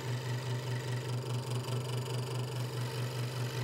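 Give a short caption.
Light handling clicks and knocks as the blade is fitted through a drilled hole in a thin wooden board.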